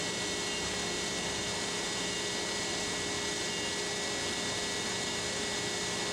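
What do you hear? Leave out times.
Steady drone of running industrial machinery: an even roar that holds the same level throughout, with a few steady hum tones over it.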